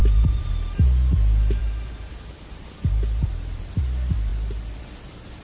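Stripped-down hip-hop beat: deep bass kicks landing in pairs, each leaving a low bass tone that dies away, with a few faint high notes near the start. The hits grow fainter toward the end.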